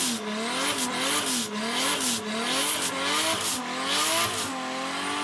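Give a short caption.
Nissan 240SX S14 drift car doing a burnout.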